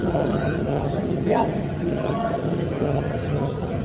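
Electric 1/10-scale RC touring cars running on the track, their motors whining high and rising and falling as they accelerate and pass, over a bed of background voices.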